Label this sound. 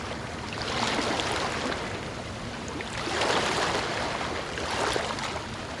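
sea waves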